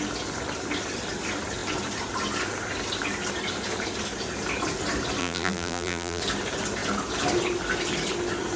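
Pots on the stovetop: spaghetti boiling in a pot of water and an aubergine and tomato sauce simmering in a pan, a steady bubbling full of small pops and crackles. A faint steady hum comes in near the end.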